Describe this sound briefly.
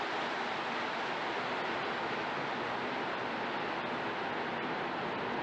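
Montreal Metro rubber-tyred train running along a station platform: a loud, steady rolling hiss.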